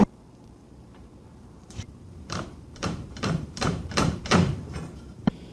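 A string of quick, light scratching taps, irregular at about two or three a second, from steel rods being marked and handled. One sharp click comes near the end.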